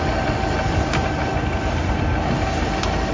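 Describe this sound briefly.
A workshop machine tool running steadily: a motor hum with a steady whine.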